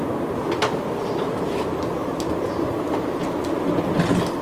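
Steady room hum with a few light clicks and taps from laptop parts being handled.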